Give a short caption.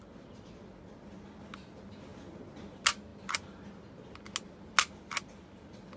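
Tokyo Marui USP Compact airsoft pistol being worked by hand: sharp mechanical clicks from the slide being racked, the hammer cocking and decocking, and the safety/decock lever being flipped.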